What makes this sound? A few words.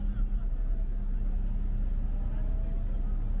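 ferry engine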